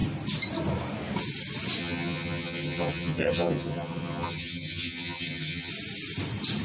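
Hissing blasts of air from a paper-tube inkjet printing machine, each lasting about two seconds and coming round about every three seconds as the machine cycles.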